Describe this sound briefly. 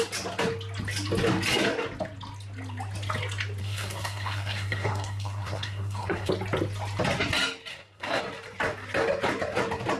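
Dishes being washed by hand in a stainless steel kitchen sink. The tap runs in short bursts, with plates, a metal bowl and cutlery clattering in between.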